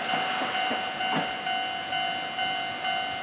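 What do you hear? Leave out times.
Steam locomotive C58 363 rolling slowly past, its wheels clicking over the rail joints, while a level-crossing warning bell rings in a steady repeating ding.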